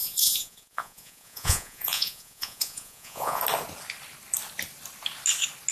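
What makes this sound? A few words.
kitten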